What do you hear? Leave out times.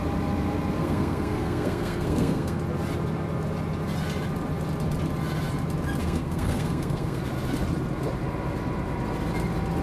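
Diesel engine and driveline of a 1999 MAN NG 262 articulated city bus running on the road.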